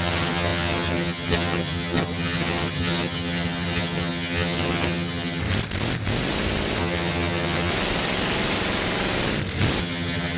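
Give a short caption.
Demolition derby car engine running loud through short open exhaust pipes poking up through the hood, heard from inside the car, revving up and down as the car drives. The sound is a dense, distorted roar with the engine pitch rising and falling throughout.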